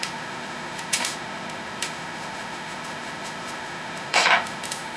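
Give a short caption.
Small metal and plastic parts of a CD-ROM drive mechanism clicking and clattering as they are handled and set down on a table: scattered sharp knocks.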